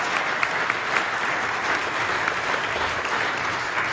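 An audience applauding steadily, with a few sharp individual hand claps standing out near the start.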